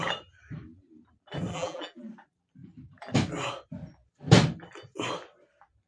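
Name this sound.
breathing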